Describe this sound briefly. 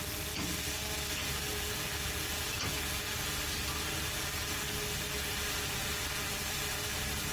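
Diesel engine of heavy earthmoving equipment running steadily.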